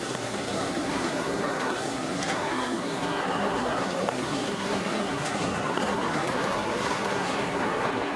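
Steady, loud rushing roar from a steaming sundae cooker at a street-food stall, with a few faint knife taps on a plastic cutting board as blood sausage is sliced.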